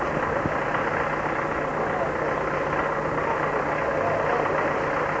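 Street noise: an engine running and indistinct voices over a steady low hum.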